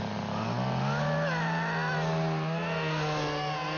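A chainsaw engine running, its pitch rising over the first second and then holding steady at high revs, with a wavering higher sound over it for a couple of seconds.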